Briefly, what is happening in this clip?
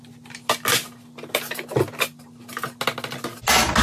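Hard plastic cutting plates and an embossing folder clacking and knocking as they are handled, pulled apart and set down after a pass through an electric die-cutting machine. The knocks come in several short clusters.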